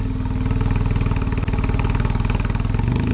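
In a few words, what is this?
car engine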